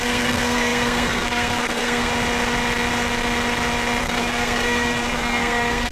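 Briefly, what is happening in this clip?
Electric motor and pusher propeller of a Sky Shadow S800 FPV flying wing, heard from the onboard camera: a loud, steady hum at nearly constant pitch over the rush of wind.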